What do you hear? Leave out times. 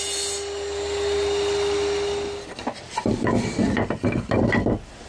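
A table saw running as it cuts a mitre through a wooden moulding strip.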